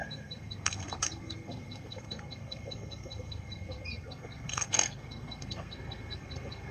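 Sharp metallic clicks and taps as the clutch adjuster cover of a Honda Astrea 800 engine is handled and refitted: a pair about half a second in and a louder pair about four and a half seconds in. A faint, steady high ticking runs underneath, about three ticks a second.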